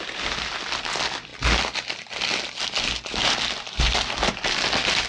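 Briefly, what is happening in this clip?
A padded plastic mailer envelope crinkling and rustling in the hands as it is slit open and a box is pulled out of it, with a few dull thumps in between.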